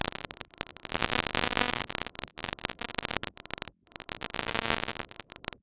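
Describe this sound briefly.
Electric motor and propeller of a Bixler RC plane running under power with wind rush, picked up by the onboard camera's microphone, loud and distorted.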